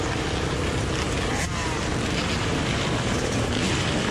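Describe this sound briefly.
A pack of dirt bike engines running together in a steady, loud rumble, with single bikes revving up and down now and then.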